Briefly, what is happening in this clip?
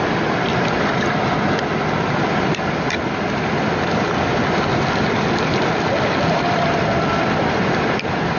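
Steady rush of flowing water, with a few small sharp clicks scattered through it.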